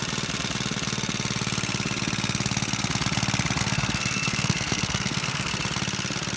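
1948 Clinton 702-ABR6 small single-cylinder air-cooled engine running steadily, with an even, rapid firing beat.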